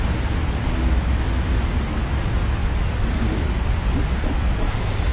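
Insects trilling steadily in the pondside vegetation, a continuous high chorus, with a low rumble underneath.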